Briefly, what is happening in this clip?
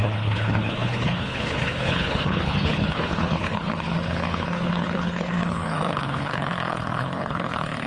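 Diesel engine of an International semi truck running hard under load while it pulls a weight-transfer sled.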